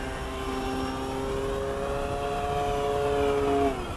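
Electric motor and propeller of a Durafly Tundra radio-controlled floatplane running in a climb just after taking off from water: a steady whine that grows slightly louder, its pitch sagging near the end.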